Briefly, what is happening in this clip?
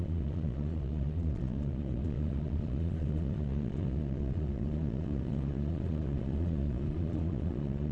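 Steady low drone of road and engine noise from a car driving at a constant speed, heard from inside the cabin.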